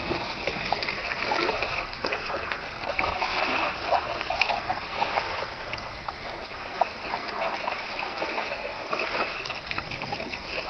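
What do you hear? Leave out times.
Shallow lake water splashing and trickling as a pug wades through it at the shoreline.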